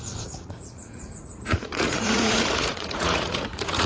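Clear plastic bag around a wicker basket crinkling and rustling as the basket is handled in its cardboard box with paper packing. It is light at first, then turns suddenly loud a little under two seconds in.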